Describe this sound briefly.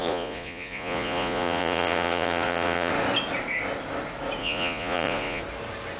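Red-vented bulbuls chirping in many quick, short notes throughout.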